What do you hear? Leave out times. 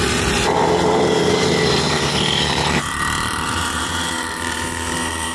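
Small 49cc two-stroke pocket bike engines running with a high buzzing tone as the bikes ride off.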